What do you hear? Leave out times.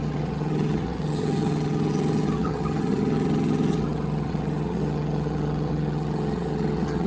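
Kymron YH14 mini excavator's gasoline engine running steadily at half throttle while the machine digs and dumps dirt. The engine note wavers briefly a few times.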